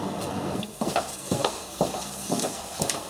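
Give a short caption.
Footsteps of a small group of people climbing stone stairs.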